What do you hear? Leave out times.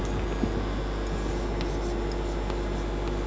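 Chalk drawing lines on a blackboard, with a few faint scrapes and taps, over a steady electrical hum.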